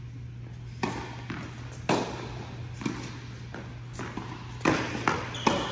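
Tennis balls being struck by rackets and bouncing on a hard court in a rally: sharp pops with an echoing tail, about one a second at first and coming faster near the end.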